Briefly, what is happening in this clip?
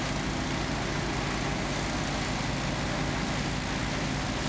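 Fire apparatus engine running steadily, a deep even hum under a constant hiss.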